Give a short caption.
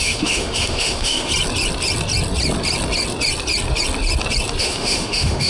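Fishing reel being cranked steadily to retrieve a lure.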